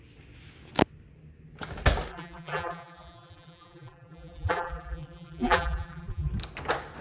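A sharp click about half a second in, then a run of irregular knocks and thumps about a second apart, in a small tiled room.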